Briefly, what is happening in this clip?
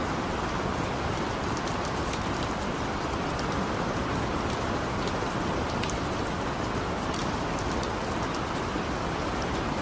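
Steady rain: an even hiss with scattered sharp drop ticks.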